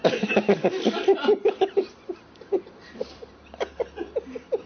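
A man laughing in quick bursts, hardest in the first two seconds, then trailing off into separate chuckles.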